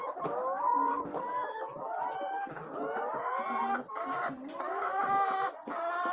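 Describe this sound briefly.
A flock of brown laying hens clucking and calling continuously, many voices overlapping.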